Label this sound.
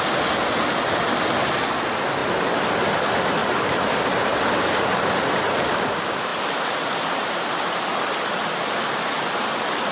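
river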